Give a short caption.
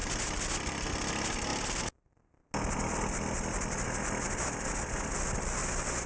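ATV engine running under way, with heavy wind buffeting the body-worn wireless microphone.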